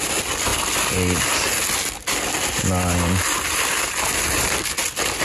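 A plastic mailer bag and plastic-wrapped bundles of coffee filters crinkling and rustling as a hand rummages through them. Short voice-like sounds come about half a second in and again about two and a half seconds in.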